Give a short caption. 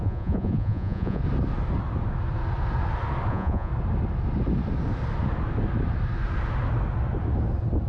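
Steady wind rumble on the microphone of a bicycle-mounted camera while riding along a road.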